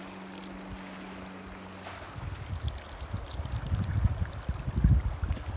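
Water poured from a plastic bucket into a hollow in wet sand, glugging and splashing unevenly from about two seconds in. Before the pour there is a steady low hum.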